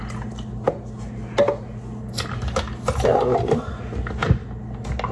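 Scattered light clicks and knocks of plastic breast-milk bottles and a milk pitcher being handled on a kitchen counter, over a low steady hum.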